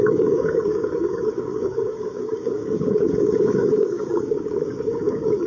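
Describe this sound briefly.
Underwater ambient noise.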